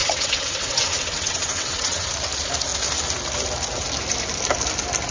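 Beaten eggs frying on a hot flat griddle, sizzling and crackling steadily.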